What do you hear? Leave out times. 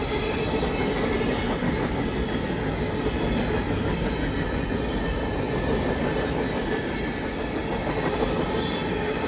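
Empty steel coal hopper cars rolling past at track speed: steel wheels clicking over the rail joints in a steady, loud run of rolling noise with no break.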